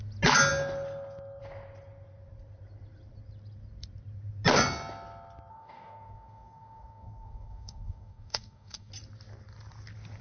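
Two .38 Special +P revolver shots about four seconds apart, each followed by a metallic ring that fades over a second or two, like a struck steel target. A small sharp click comes near the end.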